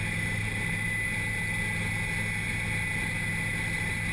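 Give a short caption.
Helicopter in flight heard from inside the cabin: a steady mechanical drone with a high whine over it.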